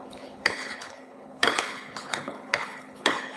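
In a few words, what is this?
bowl stirring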